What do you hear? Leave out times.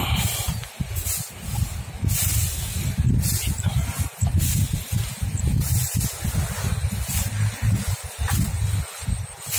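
Footsteps rustling and crunching through cut, flattened rice straw on wet ground, irregular throughout, with wind buffeting the microphone as a low rumble.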